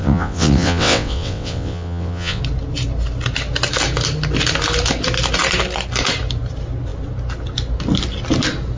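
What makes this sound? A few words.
slime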